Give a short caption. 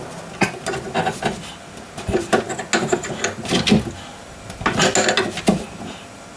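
Adjustable spanner working the nuts of an old stopcock on its pipework: irregular metallic clicks, taps and scrapes as the nuts are slackened and the valve is twisted round, with a couple of sharper knocks.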